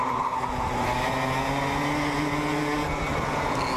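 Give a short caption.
Two-stroke racing kart engine heard onboard at racing speed.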